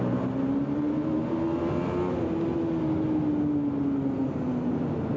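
Motorcycle engine pulling in a road tunnel: its note rises for about two and a half seconds, then falls back over the next three as the throttle eases, over a steady rush of wind and road noise.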